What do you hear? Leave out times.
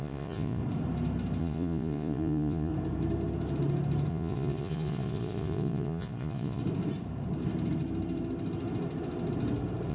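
City bus diesel engine pulling away and accelerating, heard from inside the bus. Its pitch climbs several times as it moves through the gears, with a few light clicks along the way.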